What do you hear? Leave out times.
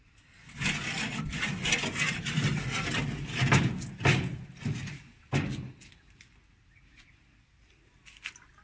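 Leftover coolant sloshing and pouring out of an old car radiator as it is lifted and tipped, in three bursts.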